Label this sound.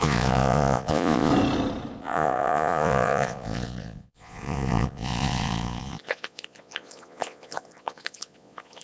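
tiger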